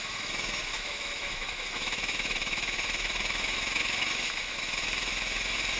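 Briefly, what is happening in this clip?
Racing kart's engine running at speed, heard from the kart itself.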